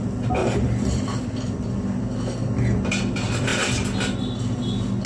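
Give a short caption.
Metal spatula stirring and scraping gram flour (besan) as it dry-roasts in a metal frying pan, with knocks of the spatula against the pan.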